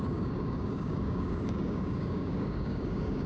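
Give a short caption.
Car driving: steady road and engine noise.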